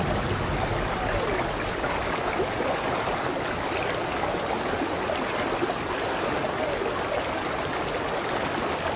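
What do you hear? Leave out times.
Heavy rain pouring onto a water surface: a steady, even rush of splashing, with now and then a short falling plink.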